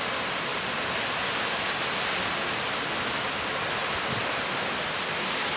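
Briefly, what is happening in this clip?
Hurricane wind and driving rain.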